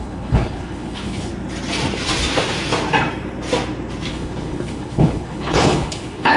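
Refrigerator door being opened and a dish set inside: a few knocks of handling, then the door thumping shut about five and a half seconds in.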